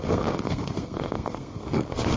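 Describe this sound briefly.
Body-handling sounds during a manual arm and shoulder stretch.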